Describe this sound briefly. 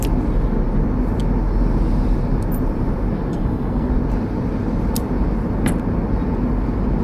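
Steady low background hum, with a few light clicks and taps as an opened smartphone and its small parts are handled.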